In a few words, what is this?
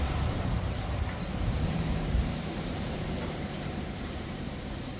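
vehicle engine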